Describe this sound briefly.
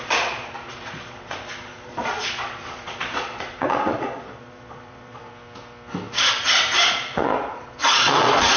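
Cordless impact driver driving wood screws into 2x4 framing: a few short runs.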